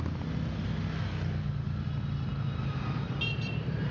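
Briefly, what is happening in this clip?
A procession of motorcycles riding slowly past, many engines running together in a steady drone. Short, high-pitched, pulsing beeps come and go several times.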